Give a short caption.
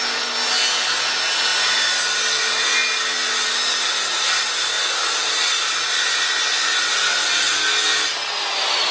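Corded circular saw cutting through an OSB sheet: a steady high motor whine under the noise of the blade chewing the board.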